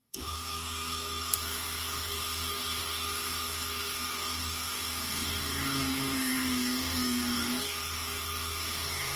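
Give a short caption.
Small high-speed rotary tool buffing a metal HO-scale model locomotive wheel.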